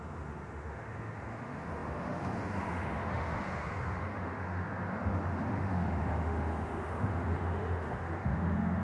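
Road traffic on a street: a steady rushing with a low rumble, growing louder about two and a half seconds in and then holding.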